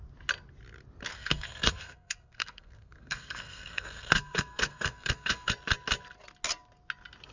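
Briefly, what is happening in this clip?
Ratcheting hand tool working screws in a metal electrical box.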